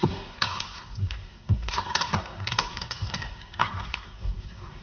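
Mussel shells and a spatula clattering against a stainless steel pan as the mussels are stirred through the sauce: irregular clicks and knocks.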